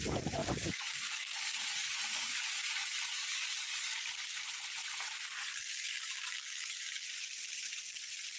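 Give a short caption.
Heavy rain falling steadily, an even hiss.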